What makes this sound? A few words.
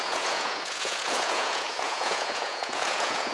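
fireworks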